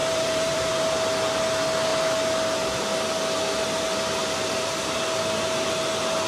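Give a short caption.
Tacklife PVC01A wet and dry vacuum cleaner running on suction, pretty loud: a steady rush of air with one steady whine from the motor.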